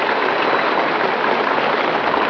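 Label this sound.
audience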